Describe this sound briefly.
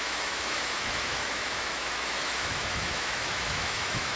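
Waterfall pouring steadily into a pool, an even rush of falling water.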